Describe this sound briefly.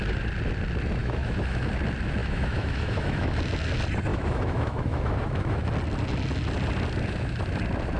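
Wind buffeting the microphone of a camera on a moving motorcycle, over the steady running of the motorcycle's engine.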